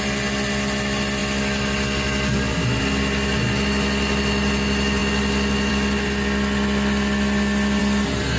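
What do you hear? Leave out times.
Milling machine spindle running as an end mill cuts a metal plate.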